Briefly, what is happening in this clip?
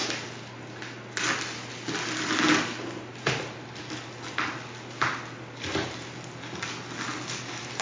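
Scissors snipping and clear plastic stretch wrap and bubble wrap crinkling as they are cut and pulled off a large box. Sharp snaps come first.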